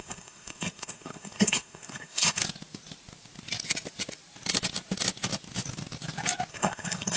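Utility knife blade cutting and scraping a thin bamboo stick on a wooden board: faint, scattered scratchy clicks, with one sharp, much louder click about two and a half seconds in.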